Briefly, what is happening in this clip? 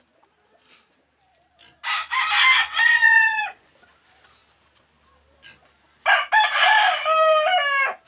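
Gamecock roosters crowing.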